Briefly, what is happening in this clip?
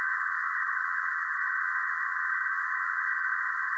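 PSK31 digital-mode audio from a Flex 6500 and an Anan 8000DLE software-defined radio receiver: steady receiver hiss squeezed into a narrow band, with a thin, steady data tone running through it.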